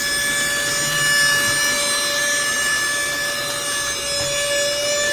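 Portable cordless handheld vacuum cleaner running steadily, a motor whine with several steady tones over a hiss of air, as its nozzle vacuums dust from a computer keyboard.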